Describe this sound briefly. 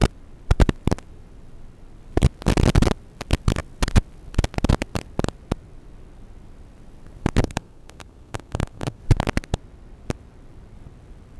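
Harsh crackling static from an analog FPV video receiver's recording, coming in irregular bursts and clusters over a steady low hiss and hum.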